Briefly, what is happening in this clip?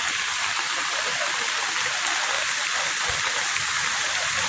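Steady hiss of rain falling on a swollen, muddy river in flood, mixed with the rush of the floodwater.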